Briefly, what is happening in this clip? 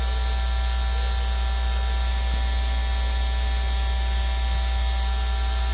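Steady electrical hum and buzz with a faint hiss, cutting in abruptly in place of the arena sound and holding unchanged throughout. It is typical of a fault or dropout in the recording's audio line.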